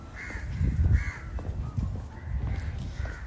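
A bird calling about four times in short calls, over an irregular low rumble on the microphone that is loudest about a second in.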